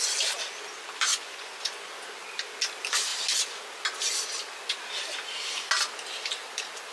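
Metal dishes and utensils clinking and scraping in irregular short strokes, with one sharper clink just before six seconds in.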